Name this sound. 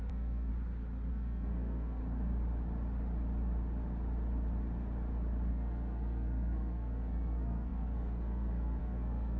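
rumble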